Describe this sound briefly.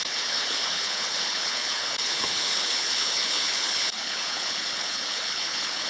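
Waterfall spilling down a rock face into a pool: a steady rush of falling water, its level jumping up or down at each cut.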